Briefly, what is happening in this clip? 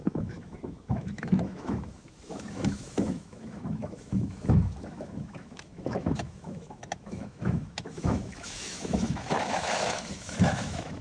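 Small waves slapping irregularly against a boat's hull, a close run of low knocks.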